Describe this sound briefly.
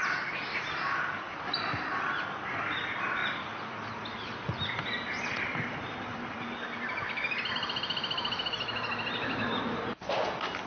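Wild songbirds calling: scattered short chirps and call notes.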